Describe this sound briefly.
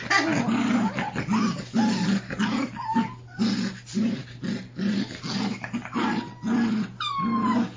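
Yorkshire terriers play-fighting.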